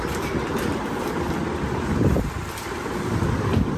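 Steady background rumble and hiss of ambient noise, with a brief louder swell about two seconds in and a faint knock near the end.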